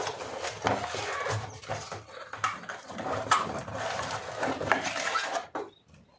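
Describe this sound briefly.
Rustling and scraping of a cardboard box and its packaging as a keyboard is taken out.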